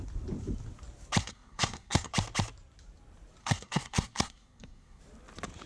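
Airsoft electric rifle, a Krytac SBR, firing two quick strings of sharp shots, about five and then four, a second apart, with one more single shot shortly after.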